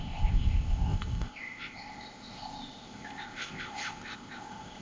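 Wild birds calling: a mix of short chirps and whistles, with a soft note repeating about once a second. A low rumble stops about one and a half seconds in.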